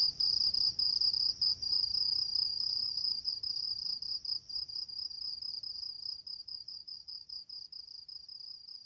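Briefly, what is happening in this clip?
Crickets chirping in a rapid, high pulsing trill that fades out steadily.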